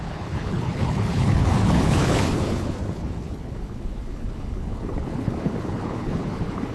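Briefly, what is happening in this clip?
Wind rushing over the microphone.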